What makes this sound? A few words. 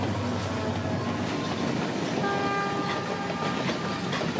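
freight train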